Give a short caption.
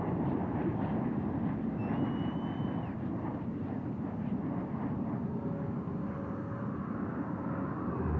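Jet aircraft passing over the runway.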